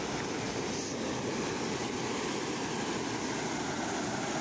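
Salug River rapids rushing over rocks, a steady, loud water noise that does not change.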